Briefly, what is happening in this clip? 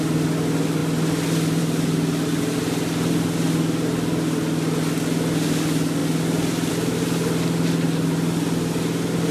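Motorboat engine running steadily under way, with the rushing hiss of churning wake water.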